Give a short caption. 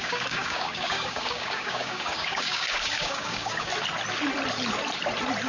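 Spring water trickling and pouring steadily.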